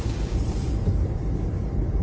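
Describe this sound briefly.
Low steady rumble of a 2020 Toyota RAV4's 2.0-litre engine idling, heard from inside the cabin.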